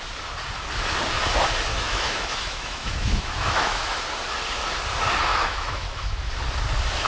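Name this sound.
skis on snow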